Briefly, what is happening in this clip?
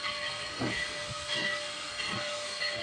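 Denver & Rio Grande Western No. 464, a narrow-gauge K-27 'Mudhen' 2-8-0 steam locomotive, working slowly toward the listener with steam hissing from its open cylinder cocks.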